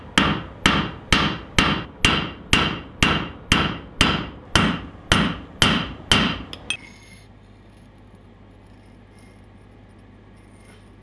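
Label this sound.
hammer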